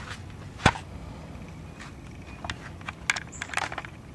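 Footsteps on grass and dry leaves: irregular scattered clicks, the loudest about a second in and a cluster of them in the last second and a half.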